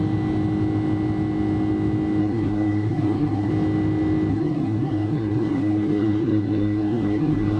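Boeing 747-400's General Electric CF6-80C2 turbofans at climb thrust, heard inside the cabin over the wing: a steady low rumble with a strong constant hum and a few fixed higher tones above it.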